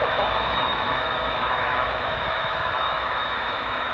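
Rolls-Royce Dart turboprop engines of a Hawker Siddeley Andover C1 running as the aircraft taxis: a steady high turbine whine over a continuous rushing drone.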